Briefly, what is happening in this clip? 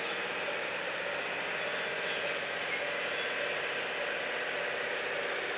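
Diesel railway engines idling steadily: a constant drone and hiss with a faint regular pulse.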